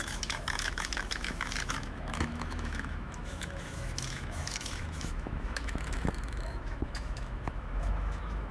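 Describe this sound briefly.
Aerosol spray-paint cans hissing in short bursts.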